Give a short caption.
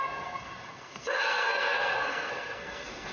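A loud, drawn-out vocal shout held on one pitch.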